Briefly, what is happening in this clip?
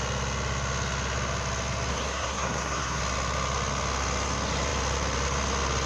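Euro Ford 5880 diesel tractor engine working under load as it pulls a fully opened disc harrow through tilled soil.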